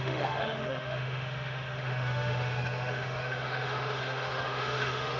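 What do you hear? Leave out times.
New Holland 8060 combine harvester running steadily, a continuous engine and machinery hum.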